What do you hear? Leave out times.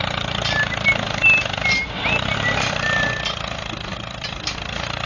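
Tractor engine running steadily, a low even hum, with a few short high chirps over it.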